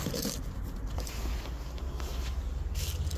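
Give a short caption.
Handling noise from a phone held against clothing: fabric and skin rubbing over the microphone in irregular rustling, scraping swishes, with a few sharp clicks.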